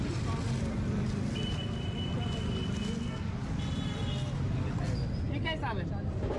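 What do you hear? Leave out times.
Busy street ambience: a steady low rumble of road traffic under people talking nearby.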